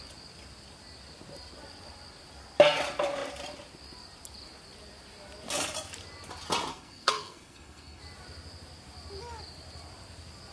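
Insects keep up a steady, high-pitched drone. A few brief, louder sounds break through about two and a half seconds in and again twice around six to seven seconds in.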